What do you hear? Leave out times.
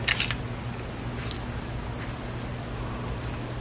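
Fingers digging dried flowers out of a tray of silica gel: faint scattered clicks and fine gritty ticking of the crystals.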